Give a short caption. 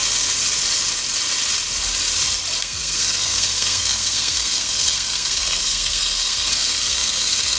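Blended roasted-tomato and guajillo chile salsa frying in hot oil as it drips through a strainer into the pan: a steady sizzle.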